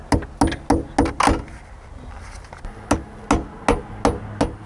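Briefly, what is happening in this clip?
Hammer driving a single nail through the bottom piece of metal skylight flashing into the side of the skylight frame. A few light starting taps come first.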